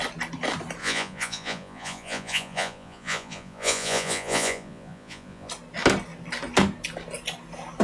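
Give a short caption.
Eating sounds: wooden chopsticks clicking against a plastic takeout container and bowl, and slurping and chewing of noodles and broth.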